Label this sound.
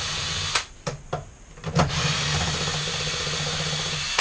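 drill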